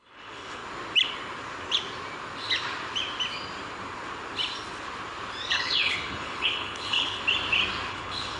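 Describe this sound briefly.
Blue-tailed bee-eater calling: short, scattered chirping calls, a few of them sharp and loud, over a steady background hiss.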